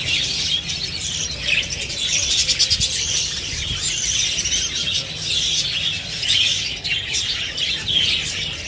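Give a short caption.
A large colony of budgerigars chattering and chirping all at once, a steady unbroken chorus of many birds.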